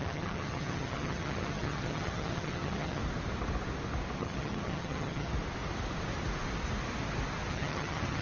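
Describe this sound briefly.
Steady rushing roar of a two-tier waterfall pouring into its plunge pool.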